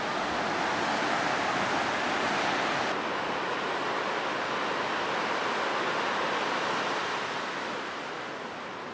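Ocean surf breaking and washing up a sandy beach: a steady hiss of waves that turns a little duller about three seconds in and slowly fades near the end.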